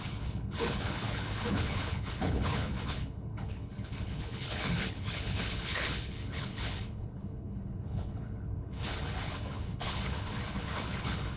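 Aluminium foil crinkling and rustling in bursts as a sheet is handled and pressed down to cover a pan, with a sharp crackle about five and a half seconds in.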